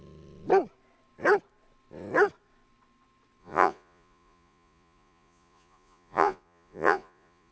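Large dog gives a low growl, then barks six times in short, loud, uneven barks at a kitten in front of it.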